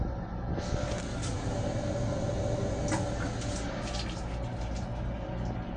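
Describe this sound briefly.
Lavatory sink faucet running in a moving M7 railcar, over the car's steady running rumble, with a few light clicks.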